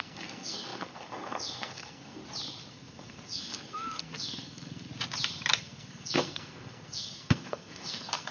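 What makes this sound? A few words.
bird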